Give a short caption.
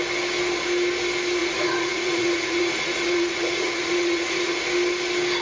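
Steady motor-driven whirring drone with a constant hum, the sound of the electric air blower that keeps an inflatable bounce floor inflated.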